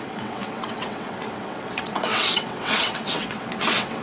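Chopsticks ticking faintly against a bowl, then four or five short, hissy slurps from about two seconds in as the last of the noodles are shoveled from the bowl held to the mouth.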